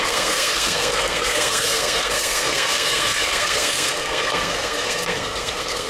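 Chopped tomatoes sizzling in hot oil in a pot while a wooden spoon stirs them, with a couple of light knocks near the end.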